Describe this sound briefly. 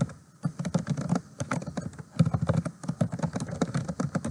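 Typing on a computer keyboard.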